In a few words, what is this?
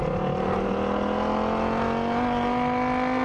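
car engine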